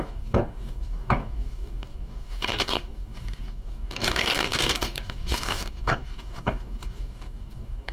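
A tarot deck being handled and shuffled by hand: a few sharp taps of the cards, then bursts of shuffling, the longest and loudest about four and a half seconds in.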